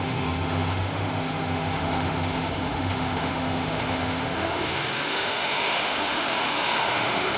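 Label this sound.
race car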